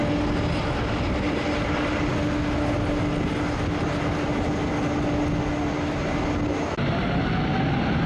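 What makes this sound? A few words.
jet engine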